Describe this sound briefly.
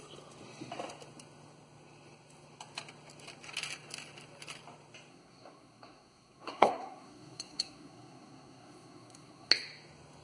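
Irregular clicks, knocks and clinks of hand tools and bonsai wire being picked up, handled and set down on a tabletop.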